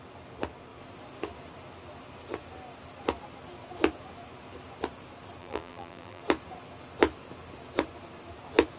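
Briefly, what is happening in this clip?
Kitchen knife roll-cutting a burdock root, chopping down onto a cutting board.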